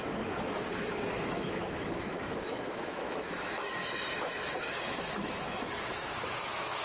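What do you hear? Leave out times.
A GE 44-ton diesel locomotive runs past close by with its engine going.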